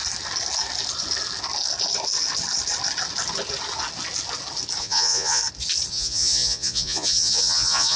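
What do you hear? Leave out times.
Garden hose spray nozzle jetting water onto plastic patio chairs to wash them.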